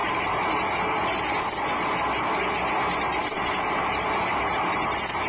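Turbonique Model 12T thrust engine, a monopropellant rocket-type engine burning thermaline, running on a static thrust stand without a thrust-augmenting ejector. Its exhaust jet discharges straight into open air, giving a loud, steady rushing roar that cuts off suddenly at the end.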